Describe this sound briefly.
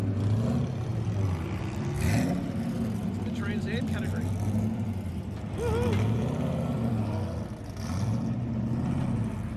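Race car engines running in pit lane, their low note rising and falling with the throttle as the cars pull away.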